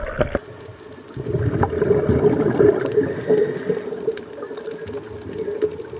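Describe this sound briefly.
Scuba-dive water sound.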